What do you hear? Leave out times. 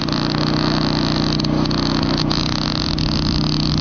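Wire-feed (MIG) welding arc hissing and crackling steadily as a bead is run along a steel pipe fence rail.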